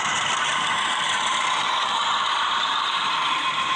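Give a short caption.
The DCC sound decoder in a Bachmann Class 42 Warship model running, playing a Legomanbiffo recording of the diesel-hydraulic's engine and hydraulic drive through a small speaker.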